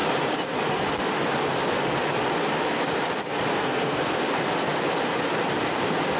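Steady rush of river water, with three short falling-pitched bird chirps, two in the first second and one about three seconds in.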